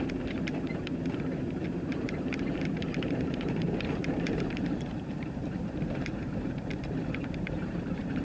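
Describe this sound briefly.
A vehicle driving on a dirt road, heard from inside the cabin: a steady low road and engine rumble with many small ticks and rattles throughout.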